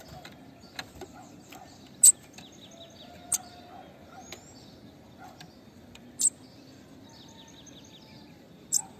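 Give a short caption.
Female bananaquit calling.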